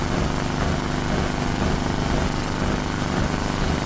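Steady low hum of the lecture hall's room tone, with faint steady tones underneath and no distinct events.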